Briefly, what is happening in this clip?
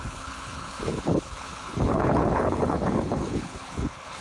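Snowmaking fan gun running with a steady hum and rumble.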